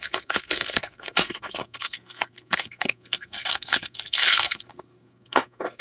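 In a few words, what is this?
foil wrapper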